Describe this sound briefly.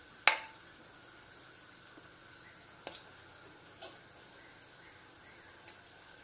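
Whole spices (cinnamon, cardamom, cloves, bay leaves) frying in hot oil in an aluminium pressure cooker.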